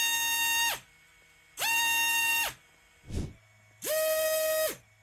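Brushless FPV drone motor on a thrust stand spinning a 5-inch iFlight Nazgul F5 prop up twice in short throttle steps, each a rising whine held steady for under a second and then falling away. About four seconds in, the same motor spins the Foxeer Donut 5145 toroidal prop up once, with a clearly lower-pitched whine.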